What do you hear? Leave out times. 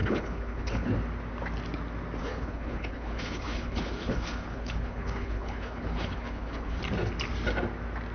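Close-up eating sounds: a man eating rice and fish with his bare hand, chewing with many short wet clicks.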